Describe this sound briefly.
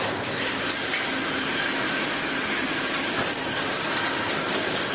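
Sawmill machinery running.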